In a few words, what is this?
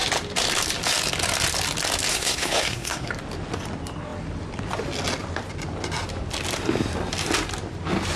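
paper rustling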